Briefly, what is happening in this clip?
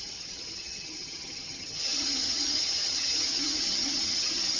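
Air hissing in through the valve of a vacuum chamber as it is slowly let back up to atmospheric pressure, growing louder in steps.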